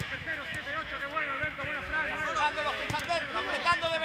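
Men shouting 'dale, dale' in encouragement during a football training drill, several voices overlapping, with short thuds of footballs being kicked.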